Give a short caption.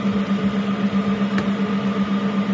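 Chicken pieces deep-frying in a wok of hot oil, a steady sizzle under a constant mechanical hum.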